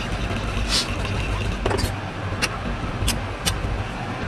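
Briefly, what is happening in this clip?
Hot air rework station blowing at 350 °C onto a phone board.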